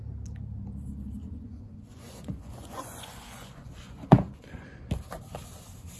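Paper rustling as a notebook is opened and its page pressed flat, after some muffled handling of the pen. A single sharp knock comes about two thirds of the way through, followed by a few small clicks.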